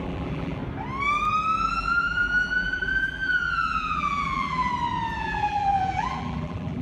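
Fire engine siren starting up in a slow wail: the tone sweeps up about half a second in, climbs gently, then falls slowly and begins to rise again near the end.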